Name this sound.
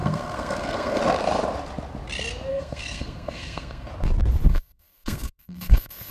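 static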